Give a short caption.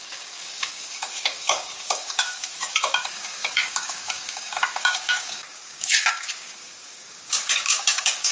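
A spoon clinks against a small glass bowl as seasoning is added and stirred.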